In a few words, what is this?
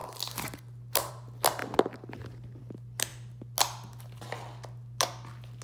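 slime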